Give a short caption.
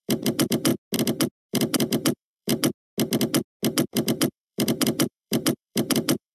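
Computer keyboard typing in quick bursts of several keystrokes, with short pauses between the bursts.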